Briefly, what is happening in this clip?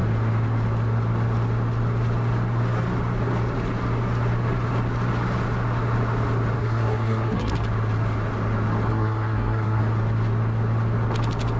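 Steady low engine drone and road noise heard from inside a vehicle travelling at speed on a highway.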